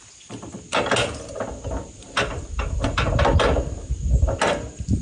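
Metal hitch hardware being worked by hand at the back of a pickup as a hitch lock is taken off: irregular sharp metallic clicks and clanks over low rattling. It starts about two-thirds of half a second in.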